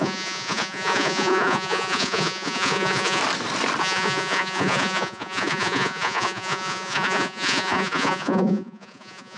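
Pieces of wood knocking, scraping and cracking against each other as they are pulled loose and shifted, a run of irregular clatters that stops about eight and a half seconds in.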